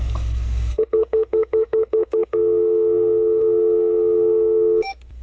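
Telephone line: a low hum for about a second, then about ten quick keypad beeps as a phone number is dialed, followed by a steady tone for about two and a half seconds as the call goes through, and a brief high beep near the end.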